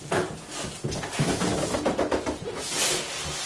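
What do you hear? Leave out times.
Cardboard boxes being handled: a retail box sliding out of an outer cardboard shipping box, with an irregular string of scrapes, rustles and knocks as the boxes are pulled apart and set on a wooden workbench.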